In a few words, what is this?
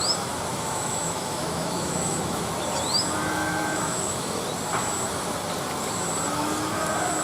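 insect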